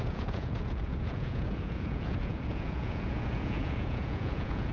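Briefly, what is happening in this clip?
Rental racing go-kart at speed heard from an onboard camera: a steady rush of wind buffeting the microphone over the kart's running noise.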